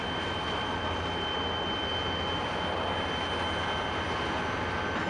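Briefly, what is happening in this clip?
A freight train's cars rolling slowly through a rail yard, their steel wheels squealing in a steady high tone.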